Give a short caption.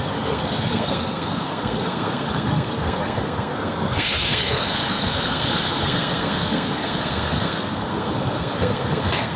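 River water rushing and churning over a barrage spillway ledge, a steady noisy rush.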